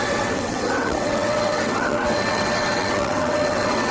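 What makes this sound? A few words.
vacuum cleaner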